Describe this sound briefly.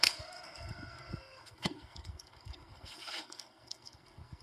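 A spear swung through the air in short swishes, with feet scuffing and stepping on concrete.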